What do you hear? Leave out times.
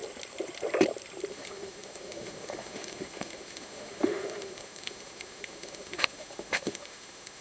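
Underwater sound picked up by a camera below the surface: a low watery rush that swells now and then, with scattered sharp clicks and crackles.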